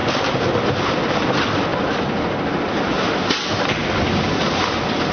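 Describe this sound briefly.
Garbage truck's diesel engine idling steadily, with the rustle and thuds of black plastic trash bags and plastic cans being handled and thrown into its hopper.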